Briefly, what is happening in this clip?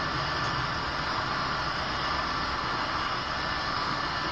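HO scale model trains running: a steady engine-like drone with a constant high tone over it, while a long train of hopper cars rolls past on the near track.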